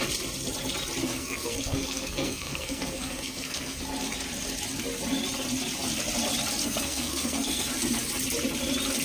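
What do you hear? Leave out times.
Water gushing from a hand pump's spout and splashing onto concrete as the handle is worked.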